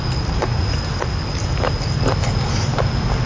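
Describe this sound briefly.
A person chewing food close to the microphone.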